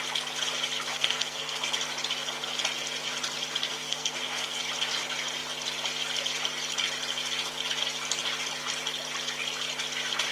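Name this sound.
background noise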